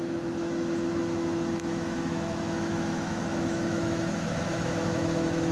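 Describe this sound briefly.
Tour coach's diesel engine pulling hard up a steep hill, a steady engine note that grows louder as the bus passes close, with a hiss at its loudest.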